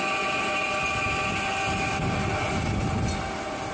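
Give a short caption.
CNC lathe turning a metal part, its spindle and cut giving a steady whine of several held tones over a hiss as long stringy chips peel off.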